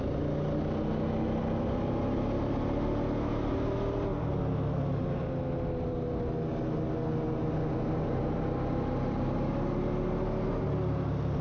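ATV engine running as the quad rides along a paved road, its pitch rising and falling as the throttle is eased off and opened again.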